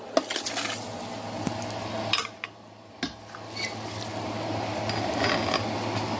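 A glass jug and a spatula clinking and knocking a few times against a metal cooking pot, then a thick leafy soup being stirred in the pot, a steady wet stirring noise from about three and a half seconds in.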